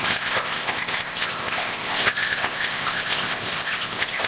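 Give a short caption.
A Lego ball machine running: many small plastic balls clatter and rattle continuously through plastic conveyors, cups, lifts and wheels, a dense crackle of countless tiny clicks.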